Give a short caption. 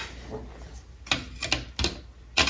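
Screwdriver turning a tight screw in a plastic telephone base.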